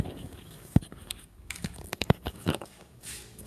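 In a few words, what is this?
objects handled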